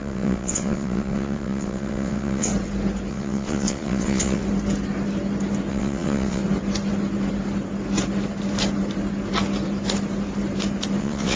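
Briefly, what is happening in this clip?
Plastic jelly cups and candy wrappers being handled with gloved hands: scattered light clicks, crinkles and taps of plastic, over a steady low hum.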